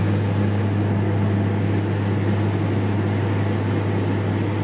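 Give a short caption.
Steady cabin drone of a small propeller aircraft in flight: a strong, constant low hum from the engines and propellers over a steady rush of air noise, with no change in pitch.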